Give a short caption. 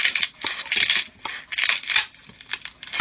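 Scissors snipping through a block of foam, cutting it into small pieces.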